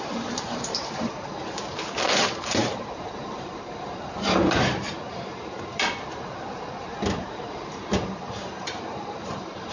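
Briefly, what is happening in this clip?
Kitchen handling at a stovetop griddle (tawa): scattered clinks of utensils and cookware, with a few louder knocks spread through, over a faint steady high hiss.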